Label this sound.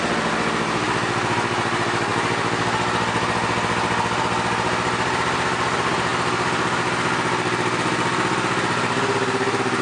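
motorcycle engine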